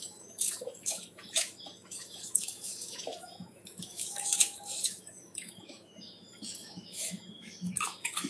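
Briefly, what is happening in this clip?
Close-miked eating by hand: wet chewing and mouth noises, with fingers scooping food from a steel plate, heard as many short, crisp crackles and smacks.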